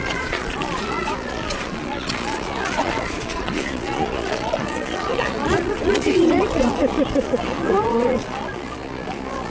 Hamburg, Deutschland - Children playing with water
Planten un Blomen, Großer spielplatz. Into the huge botanic garden of Hamburg, a colossal amount of children playing in the park.
Hamburg, Germany, 19 April